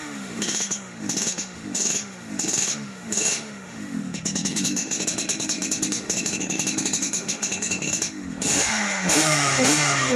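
Yamaha RX-King two-stroke single-cylinder engine with an aftermarket racing exhaust, its throttle blipped repeatedly so the revs rise and fall. About four seconds in it settles to a crackling, popping idle for roughly four seconds. Near the end the quick blips start again, about two a second.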